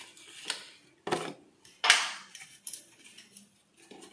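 Dishes and cutlery clinking and knocking together: several short sharp clinks with brief ringing, the loudest about two seconds in.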